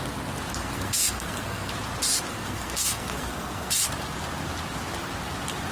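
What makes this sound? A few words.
spray can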